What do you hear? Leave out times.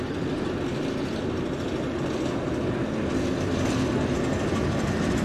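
Diesel shunting locomotive's English Electric six-cylinder engine running as the shunter moves along the track.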